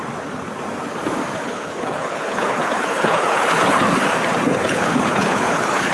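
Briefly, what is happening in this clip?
Miniature railway train running along the track behind a small steam locomotive: a steady rumble from the carriages with irregular clicks of the wheels on the rails.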